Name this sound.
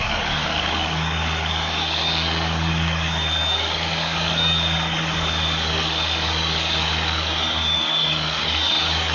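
angle grinder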